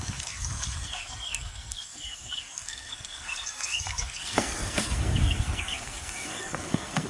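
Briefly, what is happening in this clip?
Bush ambience with small birds chirping in short repeated phrases, scattered snaps and rustles in the grass, and low gusts of wind buffeting the microphone.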